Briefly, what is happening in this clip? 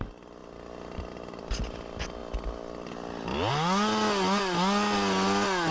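Chainsaw cutting into palm frond bases.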